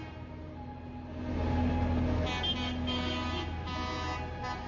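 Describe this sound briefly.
Tractors driving past with their engines running, while horns toot again and again at several different pitches.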